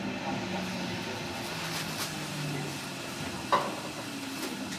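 Inside a JR Kyushu 305 series EMU at or near a standstill at a station: a low hum from the train's electrical equipment that shifts in pitch, with one sharp click about three and a half seconds in.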